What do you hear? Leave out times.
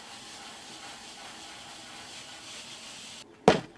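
Gloved hands rubbing salt into a fleshed snake skin on a board.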